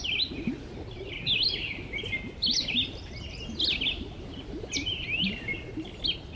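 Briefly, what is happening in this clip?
Birds chirping.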